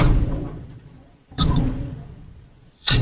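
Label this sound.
clicks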